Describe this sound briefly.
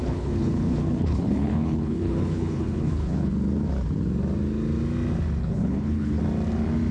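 Can-Am ATV engine running hard while riding, its pitch climbing and dropping again and again as the throttle is worked.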